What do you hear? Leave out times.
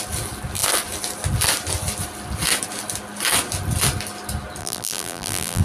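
Black bubble-wrap packaging crinkling and crackling as it is cut open and pulled off a boxed tripod, with irregular sharp snaps and rustles.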